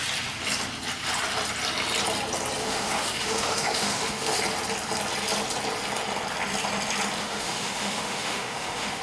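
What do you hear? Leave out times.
Distilled water pouring from a plastic gallon jug into a plastic 5-gallon bucket along with coolant concentrate, mixing water-soluble flood coolant.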